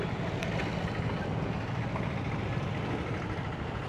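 Street traffic at a railway level crossing, mainly motorcycles riding across the tracks: a steady low engine and road rumble with no single event standing out.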